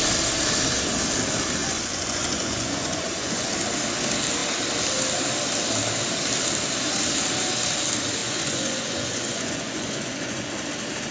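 TOMIX N-gauge 485-series model train running on layout track: a steady running noise of its motor and wheels on the rails.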